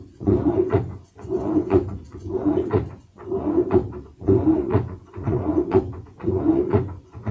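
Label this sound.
washing machine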